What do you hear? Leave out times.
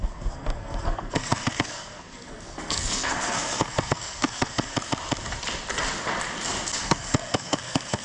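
Airsoft gunfire in a large indoor hall: rapid runs of sharp snaps from BB guns firing, with BBs striking wooden and fabric barricades, over a steady hiss.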